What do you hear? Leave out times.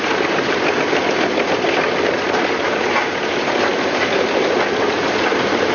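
Pezzolato PTH 1400/1000 drum wood chipper, driven by a 700 hp Volvo Penta engine, chipping logs under load. It makes a steady, dense rattling clatter of wood being cut, with chips blowing out of the discharge spout.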